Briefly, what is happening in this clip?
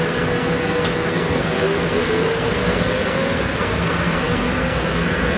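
Nagoya Municipal Subway 3000-series chopper-controlled electric train heard from inside the car as it pulls away.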